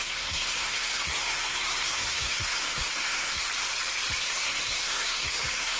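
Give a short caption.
Flour-coated chicken cutlets sizzling steadily as they shallow-fry in hot olive oil and butter.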